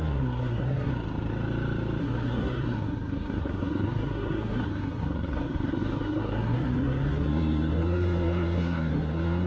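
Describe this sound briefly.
A vehicle engine running steadily while under way.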